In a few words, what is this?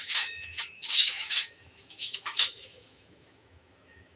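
kitchen utensils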